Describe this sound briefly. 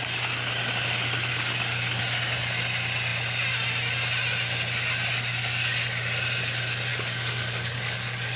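Battery-powered Trackmaster toy train's geared motor whirring steadily as it runs along plastic track.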